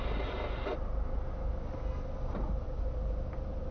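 Low steady rumble of a car idling while stationary, heard inside its cabin, with a faint steady hum and a sharp click about a second in.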